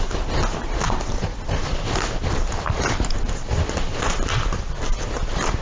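Oracle cards being shuffled and handled by hand, a run of irregular light clicks and snaps of card against card.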